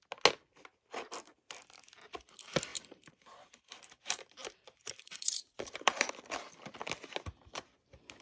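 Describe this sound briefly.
Clear plastic tape being peeled and torn off a cardboard toy box, giving irregular scratchy tearing and crinkling with small sharp clicks from handling the box.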